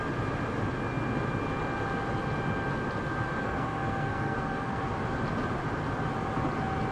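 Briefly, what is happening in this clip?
Nankai 6000 series electric train running at a steady speed, heard from inside its lead car, a resistance-controlled motor car with Mitsubishi traction motors: a steady whine of motors and gears over wheel and rail noise.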